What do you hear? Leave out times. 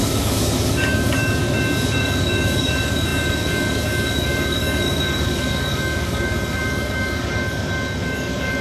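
Norfolk Southern diesel-electric freight locomotives, among them a GE AC44C6M, working hard under load up a steep grade.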